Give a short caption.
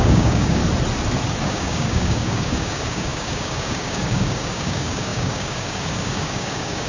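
A low rumble.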